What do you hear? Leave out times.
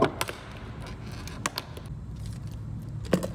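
Hands setting a laptop, a tablet in its case, a computer mouse and pens down on a desk.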